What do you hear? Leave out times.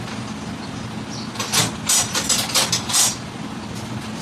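Scattered metal clicks and clinks in small clusters, from hand tools and sockets being handled.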